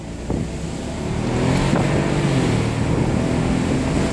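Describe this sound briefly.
Mercedes SL engine heard from inside the cabin while the car accelerates.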